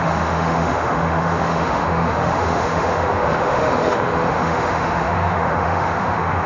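Steady noise of road traffic from a busy street.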